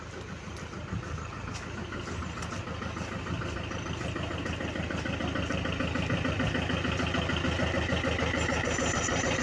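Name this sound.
truck engine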